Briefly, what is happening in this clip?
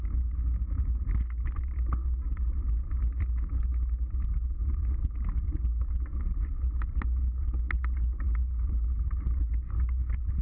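Mountain bike ridden fast on a dirt forest trail, heard from a mounted camera: a steady low rumble of wind and tyre noise on the microphone, with frequent sharp knocks and rattles as the bike jolts over bumps and roots.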